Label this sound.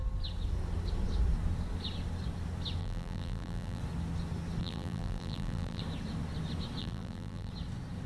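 combine harvester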